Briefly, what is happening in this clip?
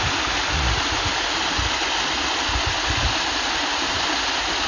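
Small waterfall spilling into a rocky forest stream pool, a steady rush of falling and flowing water. A few brief low thumps come through.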